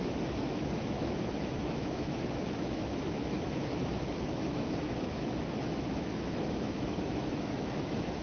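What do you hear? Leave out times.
Waterfall: steady, unbroken rushing water, with no change in level.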